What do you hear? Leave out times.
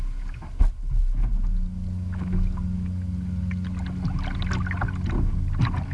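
Choppy water slapping and splashing against the plastic hull of a sit-on-top kayak, with paddle splashes, over a steady low hum.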